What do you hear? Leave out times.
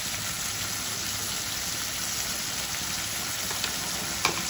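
Petai beans and onions sizzling in a wok.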